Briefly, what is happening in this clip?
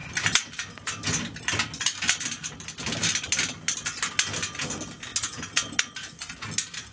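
A small horse-drawn lorry on motorcar wheels and its harness rattling and clanking without a break as it is pulled over rough, rocky ground: a rapid, irregular clatter, really noisy.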